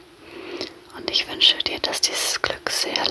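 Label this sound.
whispering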